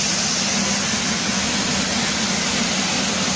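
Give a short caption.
Twin turboprop engines of a Dornier 228 running close by.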